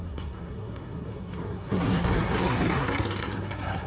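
Ambience inside a busy large store: a steady low hum with indistinct background voices, swelling louder about halfway through.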